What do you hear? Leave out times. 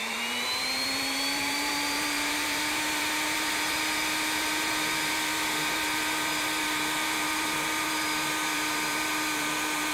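Router motor on a CNC machine spinning up.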